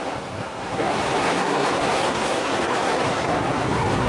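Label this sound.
waves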